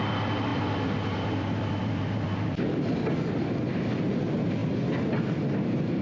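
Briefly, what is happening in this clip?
Freight train carrying fuel tank cars passing close by, heard from inside a tent: a loud, steady rumble of wheels on the rails with clickety-clack and a faint whine that fades out.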